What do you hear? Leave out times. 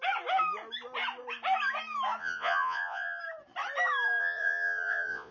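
Miniature schnauzer barking.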